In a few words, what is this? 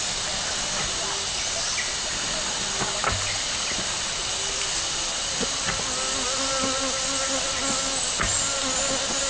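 insect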